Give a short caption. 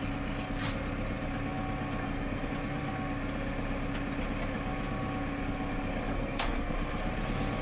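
Tractor engine running steadily under load, pulling a mounted reversible plough through the soil, with a few sharp clicks or knocks.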